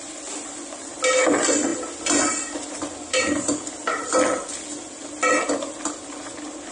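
A spatula scraping and knocking against the inside of a metal cooking pot while stirring chicken cooking in yogurt, in about five strokes roughly a second apart starting a second in.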